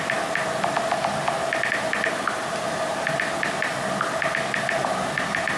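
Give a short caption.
Typing on an iPhone's on-screen keyboard.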